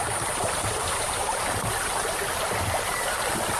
種瓜坑溪, 埔里鎮成功里, Taiwan - Flow sound
Small streams, In the middle of a small stream, Flow sound
Zoom H2n MS+ XY+Spatial audio
Nantou County, Taiwan, 14 July, ~10:00